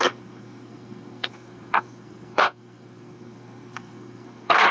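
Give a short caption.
Makeup compacts and cases clicking and clattering as they are handled and rummaged through. There are single sharp clicks, and three short bursts of rattling.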